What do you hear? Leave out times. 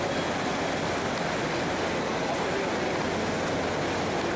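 Steady, loud rushing noise of a busy airport arrivals forecourt: crowd and traffic din with no clear voices standing out.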